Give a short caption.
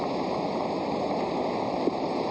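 Steady wind noise on the microphone.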